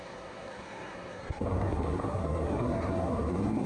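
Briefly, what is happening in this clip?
Wind and surf on a rocky seashore.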